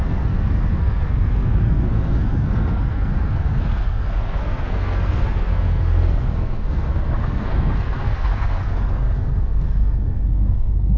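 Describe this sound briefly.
Steady, loud road and wind noise inside a moving car.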